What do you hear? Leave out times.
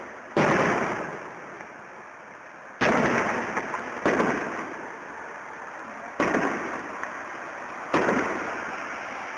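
A fireworks display.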